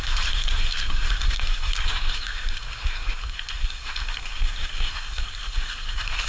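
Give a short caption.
Mountain bike riding fast down a dirt trail, heard from a camera on the bike or rider: wind rumbling on the microphone, with steady tyre noise on the dirt and frequent short knocks and rattles as the bike goes over bumps.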